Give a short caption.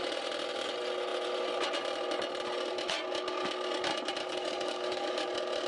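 A drill press running steadily with a constant motor hum while its twist bit bores hole after hole through three-quarter-inch plywood, adding a rough scraping of wood being cut. The press is powered through an inverter from an ultracapacitor pack.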